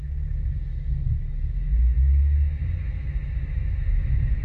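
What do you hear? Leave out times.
Low, dense rumble of an off-road vehicle crawling along a muddy trail.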